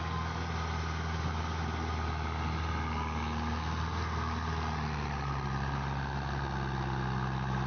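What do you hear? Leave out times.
HMT tractor's diesel engine running under load, hauling a heavily loaded sugarcane trailer.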